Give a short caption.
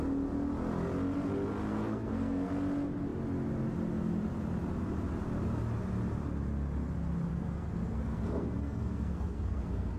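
Suzuki DR-Z400SM's single-cylinder four-stroke engine running steadily under way inside a concrete tunnel, its pitch wavering a little.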